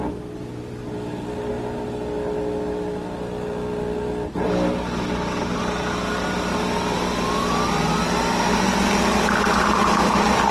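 Nespresso Vertuo coffee machine brewing: a steady motor hum, then a rising whine as it spins up, and from about nine and a half seconds in coffee begins streaming into the glass cup.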